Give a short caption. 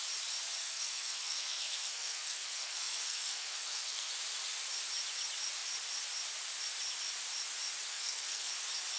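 Insects.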